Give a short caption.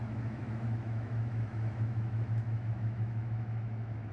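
Napier Deltic two-stroke diesel engines of Class 55 Deltic locomotives running loudly as a Deltic-hauled train pulls out.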